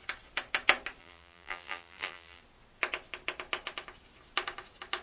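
Chalk writing on a blackboard: rapid taps and short scratches as letters are formed, coming in clusters that grow denser over the second half.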